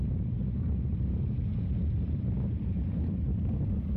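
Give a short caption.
A pack of motorcycle engines running together: a loud, steady, deep exhaust rumble.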